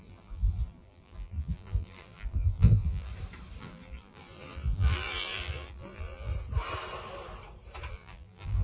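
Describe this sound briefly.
Handling noise from a plastic pond pump being worked over a bucket: a string of dull knocks.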